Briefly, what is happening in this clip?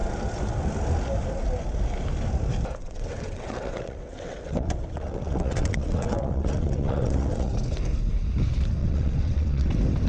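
Mountain bike riding down a dirt trail, heard from the rider's camera: a steady rumble of wind buffeting the microphone mixed with tyre noise on the dirt.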